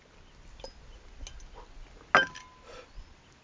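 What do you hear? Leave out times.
Water being poured and dripping, with scattered clinks and knocks.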